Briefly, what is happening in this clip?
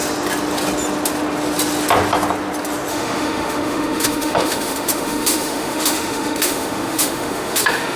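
Heavy-duty lathe turning a large steel cylinder: a steady machine hum under the cut.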